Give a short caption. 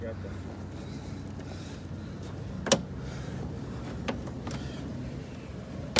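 Motorhome van side door being handled.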